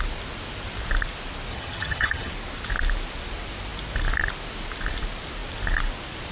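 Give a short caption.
Water Wolf underwater fishing camera recording through its housing at depth.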